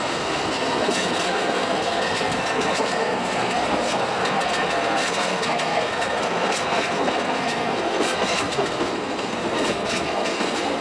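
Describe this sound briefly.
Talyllyn Railway narrow-gauge steam train running, its wheels clicking over the rail joints under a steady rumble.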